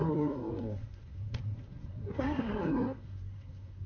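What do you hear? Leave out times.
A domestic cat growling low.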